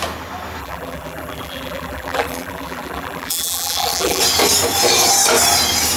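A spatula scraping and clinking against an aluminium kadai as it stirs oil heating in the pan, starting about halfway through. Before that there is only a faint low hum.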